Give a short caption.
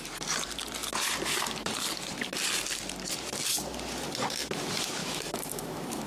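Paper and plastic packaging rustling and crinkling in irregular bursts as a dash cam and its cables are unpacked from a box.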